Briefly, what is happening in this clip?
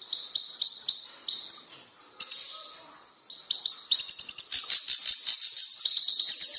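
Grey-headed goldfinch singing: a few short chirps.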